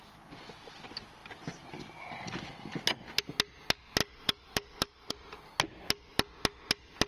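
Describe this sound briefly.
Hammer tapping a socket held against the starter pinion gear of an Arctic Cat F8 snowmobile, driving the pinion collar back to expose the snap ring.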